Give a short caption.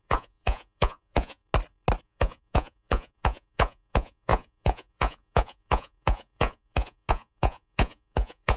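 Horse trotting.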